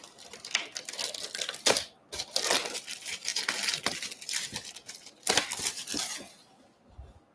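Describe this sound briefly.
Shrink-wrapped cardboard trading-card boxes handled and set down on a wooden tabletop: a string of knocks and clacks with stretches of rustling wrap.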